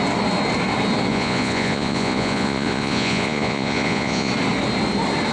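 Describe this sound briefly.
Hurricane simulator booth's blowers driving a loud, steady rush of wind.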